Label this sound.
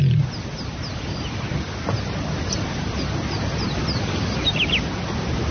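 lion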